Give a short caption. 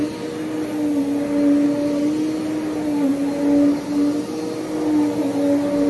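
Upright vacuum cleaner running steadily on thick carpet, its motor hum dipping slightly in pitch and swelling and falling in loudness as the head is pushed back and forth.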